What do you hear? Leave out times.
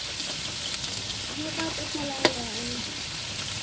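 Pork and chicken pieces sizzling in oil in a steel wok over a wood fire, a steady hiss.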